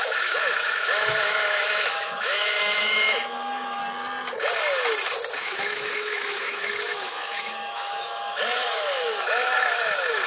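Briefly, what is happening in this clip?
Small electric motors and gears of an RC excavator whining as it digs, swings and dumps. The pitch glides up, holds and falls with each move, and there are two short pauses between moves.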